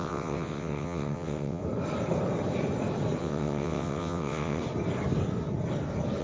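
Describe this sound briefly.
A steady, loud roar, like a burner or engine running without a break, from the asphalt repair work.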